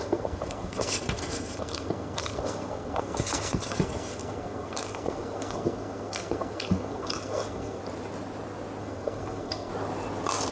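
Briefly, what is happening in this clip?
Close-miked eating by hand: chewing, lip smacks and wet clicks as fingers mix rice with curry and pick meat off a chicken leg on a steel plate, over a steady low hum.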